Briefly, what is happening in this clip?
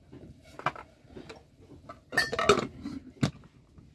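Metal cookware knocking and clinking as an aluminium pressure cooker and a kettle are handled on a wood-fire hearth: scattered sharp clanks.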